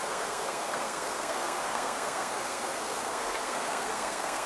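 A steady, even rushing noise of outdoor ambience with a few faint scattered ticks.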